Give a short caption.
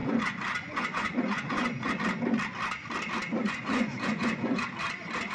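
Massed pambai drums, the Tamil folk pair of cylindrical drums struck with sticks, played together by a large troupe in a fast, dense, unbroken rhythm.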